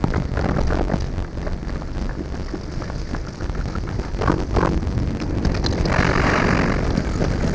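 Mountain bike rolling down a rocky trail: a steady low rumble of wind on the microphone, with the clatter and rattle of the bike over stones throughout. A louder hiss comes in about five and a half seconds in and lasts about a second.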